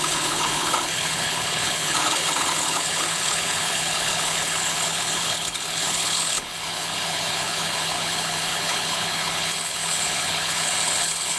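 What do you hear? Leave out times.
Wood lathe motor running, with a hand-held turning tool cutting into a spinning wooden hammer handle.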